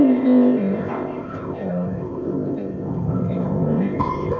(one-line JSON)
{"title": "Lithuania, Utena, opening of exhibition in local cultural centre", "date": "2010-11-05 17:05:00", "description": "piano playing in the Utena cultural centre at some exhibition opening", "latitude": "55.51", "longitude": "25.60", "altitude": "109", "timezone": "Europe/Vilnius"}